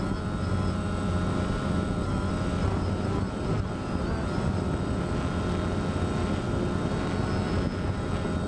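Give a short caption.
Drone's electric motors and propellers whining steadily, heard loud and close from on board as it lifts and climbs.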